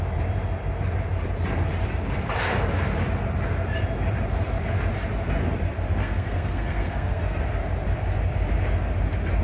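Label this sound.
freight train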